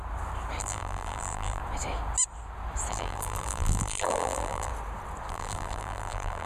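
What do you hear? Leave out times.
A dog squeezing a rubber squeaky toy in its mouth: three short, high squeaks.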